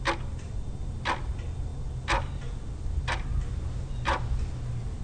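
Clock ticking steadily, about once a second, over a low steady hum.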